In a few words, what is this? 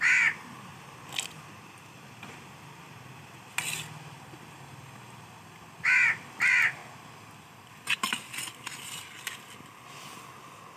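crow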